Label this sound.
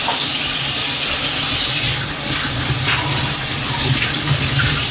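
water tap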